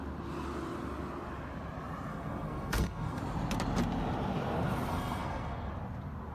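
Steel door of a Morris Mini Mk I shut with one loud slam about two and a half seconds in, followed by a few lighter clicks, over a steady low rumble.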